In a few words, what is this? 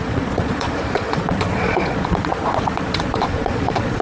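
clicks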